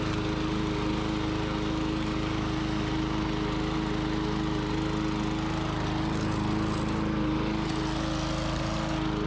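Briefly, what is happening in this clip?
Lawnboy 10310 push mower with a repowered Tecumseh LV195EA four-stroke engine, running steadily while mowing.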